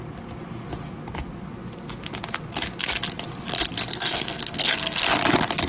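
Foil wrapper of a Garbage Pail Kids Chrome trading-card pack crinkling and tearing as it is ripped open: a run of sharp crackles from about two seconds in until just before the end.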